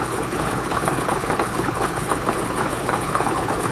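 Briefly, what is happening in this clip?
Bingo ball machine running, the balls rattling and clicking against each other in a steady clatter.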